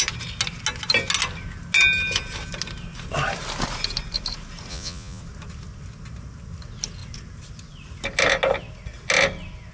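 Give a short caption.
Hands handling the electrical connector and fittings at an electric PTO clutch under a zero-turn mower.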